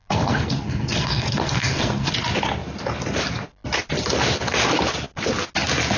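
Boxer dog faintly chewing and crunching a hard treat held in a hand, with a few sharper crunches about four and five seconds in.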